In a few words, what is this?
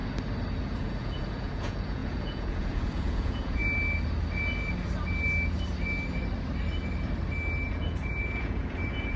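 bus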